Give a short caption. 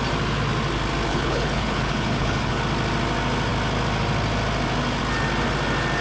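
A tractor's diesel engine running steadily at a constant speed.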